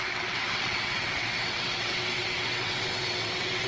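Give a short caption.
Boeing 747-400F freighter's four jet engines running loud and steady.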